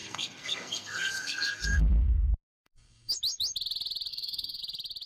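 Caged songbirds chirping, with a short held whistle, for about two seconds. Then a loud low boom, a brief dropout, and a very fast high-pitched bird trill with sweeping whistles that slowly fades.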